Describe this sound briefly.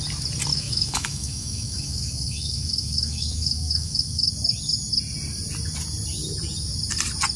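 Insects chirring in a steady, high, pulsing trill, with scattered faint clicks and a low steady rumble underneath.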